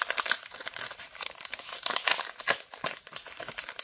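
Plastic wrapper of a Donruss football fat pack crinkling and tearing as hands peel its crimped end open: a dense, irregular crackle.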